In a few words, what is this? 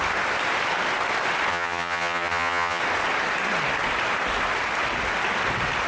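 applause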